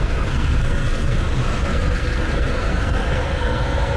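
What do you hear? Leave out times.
Busy city street traffic: a steady rumble of engines and tyres.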